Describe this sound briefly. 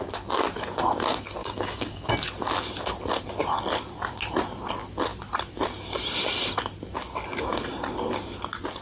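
Close-miked mouth sounds of someone eating homemade nachos: irregular chewing and crunching of sauce-soaked tortilla chips, with wet smacks and clicks as sauce is sucked off the fingers. A few louder crunches stand out.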